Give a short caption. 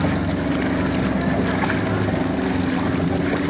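Steady wash of water and traffic noise on a flooded road.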